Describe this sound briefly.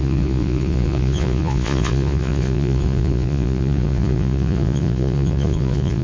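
Off-road vehicle's engine running steadily under way, with road noise and a few sharp knocks and rattles scattered through.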